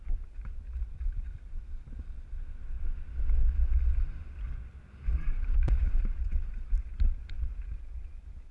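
An all-mountain bike riding down a dry dirt trail, with wind rumbling on the microphone and the hiss of tyres rolling over dirt and gravel. A few sharp clicks and knocks come from the bike rattling over the bumps, the loudest about five and a half seconds in.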